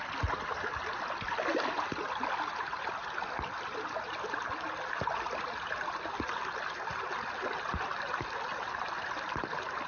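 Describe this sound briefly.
Shallow creek water running and rippling steadily over gravel, with scattered small clicks and drips.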